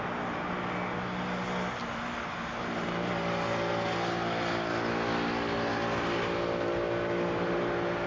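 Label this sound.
car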